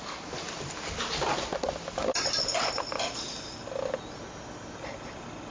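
Children's toys being handled and knocked together on the floor: a scatter of light knocks and clicks with a short rattle over a couple of seconds, then a brief faint tone about three and a half seconds in.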